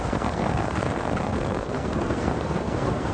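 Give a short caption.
Pickup truck running at road speed with steady wind and road noise.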